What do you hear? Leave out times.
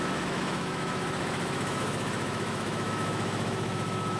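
Ingersoll Rand H15T4 high-pressure breathing-air compressor running steadily at speed, a steady low hum with a high whine, compressing air to fill a scuba bottle.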